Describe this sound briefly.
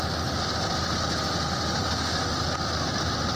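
Combine harvester running steadily while it cuts and threshes rice: a constant, dense mechanical din of engine and machinery.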